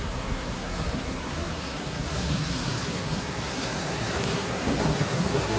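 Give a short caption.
Steady rushing noise of a ship's churning wake and wind over the deck.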